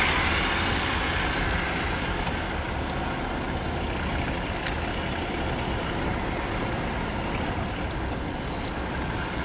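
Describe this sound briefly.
Car engine and road noise heard from inside a Mercedes-Benz cabin while driving slowly.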